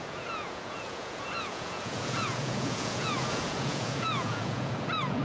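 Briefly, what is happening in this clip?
Ocean surf washing on a beach with wind, fading in from silence and growing steadily louder.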